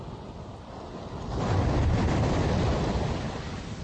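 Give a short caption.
Sea waves breaking and washing in.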